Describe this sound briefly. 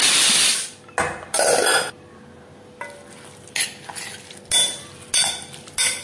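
Stovetop pressure cooker whistling.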